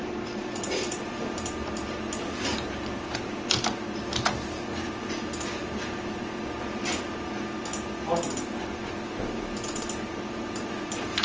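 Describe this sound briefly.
Irregular clicking of computer keys, in short runs and single strokes, over a steady low hum.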